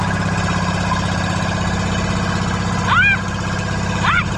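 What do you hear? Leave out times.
Boat engine on a bangka running steadily with an even low throb.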